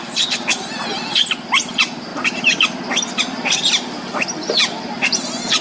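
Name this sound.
monkey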